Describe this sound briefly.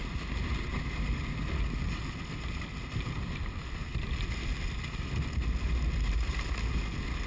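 Dog sled runners sliding over snow, a steady low rumbling hiss.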